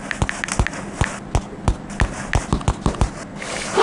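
A plastic stylus tip tapping on a drawing screen in quick, uneven taps, several a second at first and then spaced further apart. A faint, brief rising sound comes near the end.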